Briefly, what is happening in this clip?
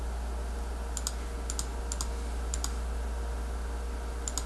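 Computer mouse clicking: about a dozen short, sharp clicks at irregular intervals, over a steady low electrical hum.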